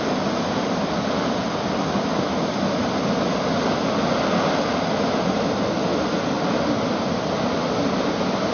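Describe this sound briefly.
The Krimml Waterfalls, a large alpine waterfall of the Krimmler Ache, rushing steadily: the constant noise of a heavy volume of falling and crashing water.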